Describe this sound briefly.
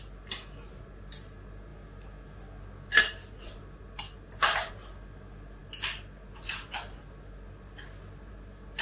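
Steel spatulas clacking and scraping on the frozen steel plate of a rolled-ice-cream pan as bananas are chopped into the setting cream base.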